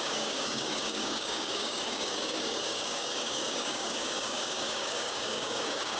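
Model train running along the layout track: a steady whirr and rumble of the locomotive's motor and wheels.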